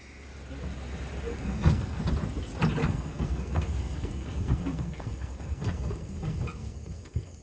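Pickup truck running with a loaded hay wagon hitched behind it, a low rumble fading in with irregular rattling and clanking from the wagon; it eases off near the end.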